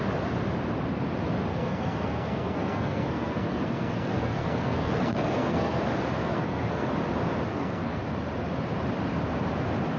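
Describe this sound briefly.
Sea surf breaking and washing up a beach in a steady roar that swells and eases as each wave comes in.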